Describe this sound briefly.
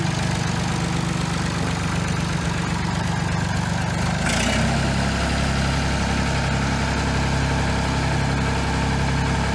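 Perkins 2.5-litre three-cylinder diesel of a 1979 Massey-Ferguson 30B backhoe running at a steady idle.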